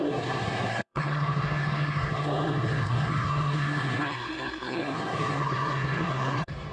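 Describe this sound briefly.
A string of short clips of British trains sounding their horns, many blasts in all, some two-tone and some falling in pitch as the train passes, over the rumble of trains on the line. The sound cuts off abruptly between clips.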